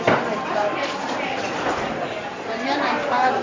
La Cancha, Cochabamba, Bolivia - La Cancha mercado / La Cancha market
La Cancha is a huge maze market in Cochabamba, and is notorious for pickpockets. This track was recorded discretely with 2 Rode Lavaliers stuck under either side of my shirt collar, going into a Zoom H4n I had strapped to my waist under my shirt.
I wasn't able to monitor while recording as this would have given the game away, so I'm pleased nothing clipped and there wasn't more clothing rustle.
4 April, ~14:00